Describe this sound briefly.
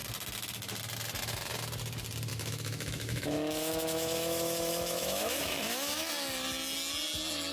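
Sand drag racer's engine running low at the line.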